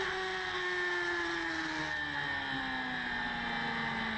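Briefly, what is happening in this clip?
Racing motorcycle's engine heard from on board at speed, its pitch rising and falling smoothly as the revs change.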